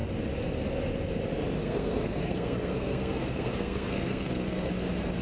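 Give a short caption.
BMW F650GS motorcycle engine running under load on a climb, heard from the bike itself.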